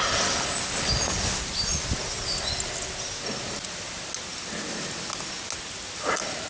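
A few sharp, isolated clicks later on, with a quick cluster of them near the end, over faint high chirps of distant birds.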